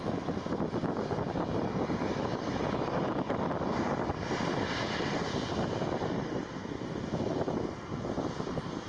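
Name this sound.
jet engine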